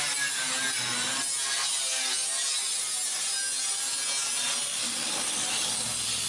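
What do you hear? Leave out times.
Angle grinder cutting steel plate, a loud steady grinding.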